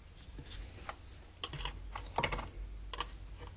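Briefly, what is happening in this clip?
Scattered light clicks and taps of fingers and an Allen key working a screw in a chainsaw's plastic air filter cover.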